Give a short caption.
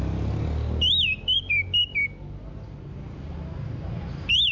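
Orange-headed thrush singing.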